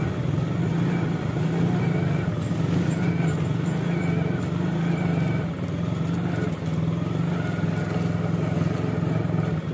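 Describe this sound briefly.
Motor vehicle engine running steadily amid street traffic, a constant low drone with a fainter wavering higher note over it.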